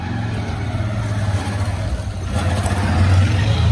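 An engine running close by, a low steady hum that grows louder over the last second or two.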